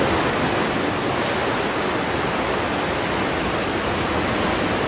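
Ocean surf making a steady, loud rush of white water.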